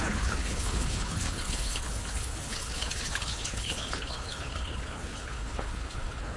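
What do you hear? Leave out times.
Water running and trickling over a steady low rumble.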